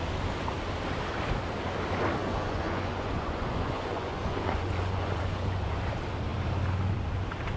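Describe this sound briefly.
Ocean surf breaking and washing up over the shallows, a continuous hiss that swells and ebbs with each wave. Wind buffets the microphone through most of it as a low, fluttering rumble.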